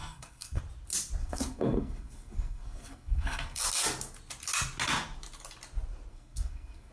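Irregular small clicks, taps and rustles of hands handling small objects on a bathroom countertop, with a few sharper clicks scattered through.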